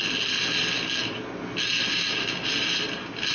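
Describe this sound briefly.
Servo motor and reduction gear train of a Clifton Precision static air temperature indicator whirring in repeated bursts as it drives the pointer to follow a hand-turned synchro transmitter. Most bursts are short.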